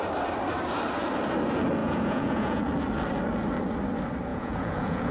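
Loud jet noise from an F-16 fighter flying a display manoeuvre with its afterburner lit: a dense, rumbling roar that swells slightly about one and a half seconds in.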